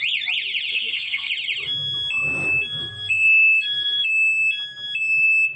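Aftermarket motorcycle alarm siren going off on a Honda Beat, set off by switching on the ignition while the alarm is armed. It begins with a fast up-and-down warbling wail, then changes about two seconds in to a two-tone high-low alternation, roughly two changes a second, and stops just before the end.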